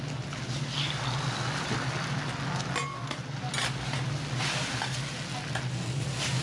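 Food sizzling on a hot iron teppan griddle, a steady hiss over a low hum, with several short sharp metal clicks and scrapes of utensils on the griddle in the second half.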